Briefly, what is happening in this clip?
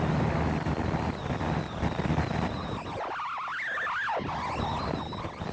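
Cessna 172's piston engine and propeller running steadily.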